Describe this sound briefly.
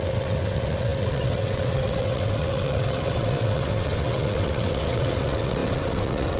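Claas Lexion combine harvesters running while cutting wheat: a steady, loud engine and machinery drone.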